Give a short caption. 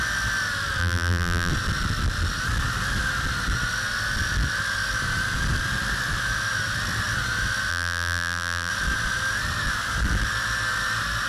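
WLToys V262 quadcopter's four motors and propellers whining, heard from the camera on board, the pitch wavering up and down as the throttle changes, over a rumble of prop wash on the microphone.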